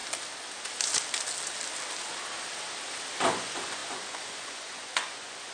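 Cardboard and plastic 4K UHD disc box set being handled and opened: scattered clicks and rustles over a steady hiss, with a louder knock about three seconds in and a sharp click about four and a half seconds in.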